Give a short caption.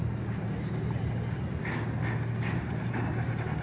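Toyota SUV engine running steadily at low revs on an off-road obstacle ramp, a constant low hum, with people's voices in the background.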